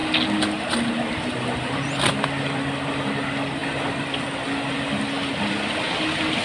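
Low steady hum of an engine, its pitch shifting a little now and then, over a constant hiss, with a few faint clicks as the nylon cast net is handled.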